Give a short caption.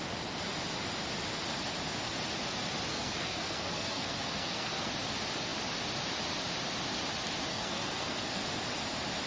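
River water rushing steadily over a low weir, the continuous loud noise of white water tumbling down the barrier.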